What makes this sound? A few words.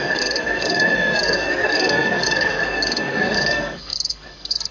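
cricket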